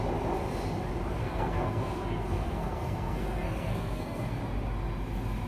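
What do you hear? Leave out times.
Alstom Metropolis C830 metro train running through a tunnel, heard from inside the passenger car: a steady low running noise of wheels on rail and the train's equipment.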